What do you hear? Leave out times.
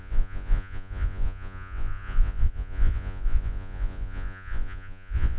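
Wind buffeting the microphone of a mountain bike descending a rough dirt trail, with a steady run of small rattles and knocks from the bike over the bumps.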